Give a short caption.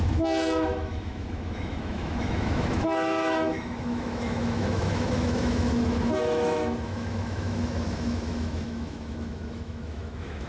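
BNSF diesel freight train passing close by.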